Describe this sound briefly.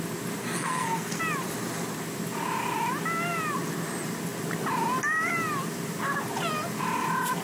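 Two or more cats meowing back and forth in a video played quietly through a laptop's speakers: about half a dozen short meows, each rising and falling in pitch.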